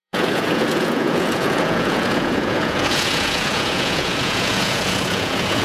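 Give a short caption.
Automatic car wash spraying water over a car's glass.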